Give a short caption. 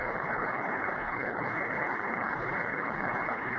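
Shortwave receiver audio from an SDRplay RSP1A running SDRuno, tuned across the 80-metre band: a steady hiss of band noise heard through the receiver's narrow audio filter.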